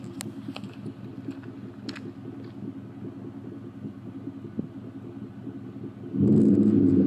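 Ford F-150's 5.0-litre V8 idling steadily through a Roush cat-back exhaust. About six seconds in, the throttle is opened and the exhaust runs much louder and rougher.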